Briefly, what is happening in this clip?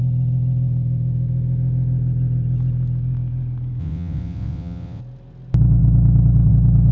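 Nissan 370Z's 3.7-litre V6 idling through AAM short-tail exhaust sections, a steady low drone.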